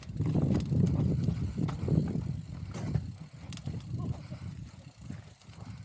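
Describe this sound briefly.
Full-suspension mountain bike riding over a dirt trail.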